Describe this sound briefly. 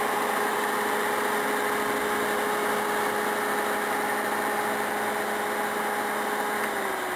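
Kalamazoo S460D 4 x 60 inch belt sander, driven by a 1 hp single-phase motor, started up and running with no load: a steady motor hum and belt whir that comes on suddenly.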